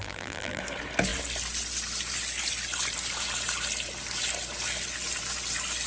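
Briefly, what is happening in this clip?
Kitchen faucet running hard into a sink, filling it with soapy water.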